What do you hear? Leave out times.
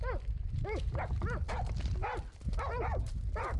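Hog dogs barking and yelping in quick, overlapping barks as they catch and hold a wild hog.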